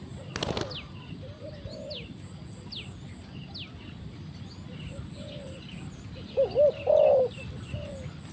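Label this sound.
dove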